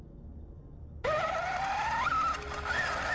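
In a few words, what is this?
RC car motor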